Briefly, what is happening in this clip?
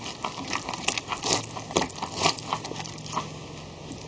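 A rubber-gloved hand squeezing and kneading chunky green slime in a plastic tub, making irregular wet squelches and crackles.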